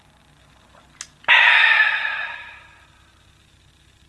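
A man's loud, breathy "aah" of satisfaction just after a swallow of drink. It starts suddenly about one and a half seconds in and trails off over a second and a half, after a faint click.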